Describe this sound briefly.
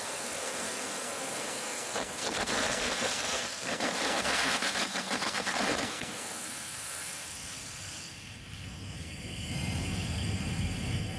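Carbon air arc gouging: the steady hiss of the compressed-air jet and the crackle of the carbon arc as it blows molten steel out of a groove in a seized nut.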